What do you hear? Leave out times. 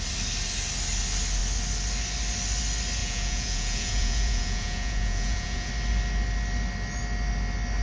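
Steady low rumble of two EMD diesel locomotives, an SD40E and an SD60E, running on past the crossing, with a thin steady ringing tone from the grade-crossing signal's bell over it.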